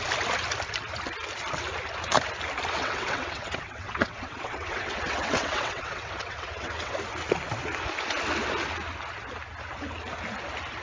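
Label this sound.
water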